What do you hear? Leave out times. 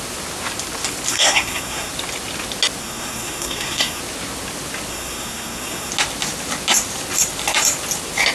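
Metal knife and fork clicking against a ceramic plate while food is cut: a couple of sharp clicks.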